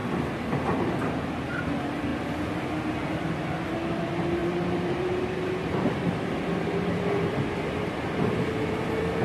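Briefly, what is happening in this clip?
Hankyu 5000 series resistance-controlled electric train running, its traction motor whine rising steadily in pitch as the train gathers speed, with a few short knocks from the wheels.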